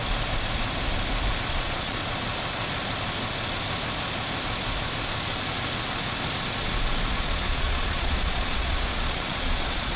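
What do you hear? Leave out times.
Fire engine running as it creeps forward.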